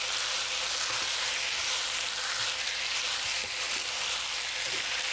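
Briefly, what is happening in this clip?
Tofu and tempeh sizzling steadily in a thick sauce in a nonstick frying pan while a spatula stirs them.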